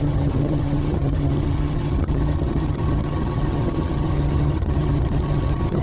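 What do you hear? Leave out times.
50 HP Mercury CommandThrust four-stroke outboard driving a small powerboat at speed, heard from on board with wind and water noise underneath.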